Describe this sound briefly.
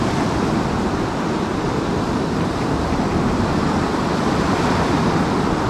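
Steady rush of ocean surf breaking on a beach, with wind buffeting the microphone.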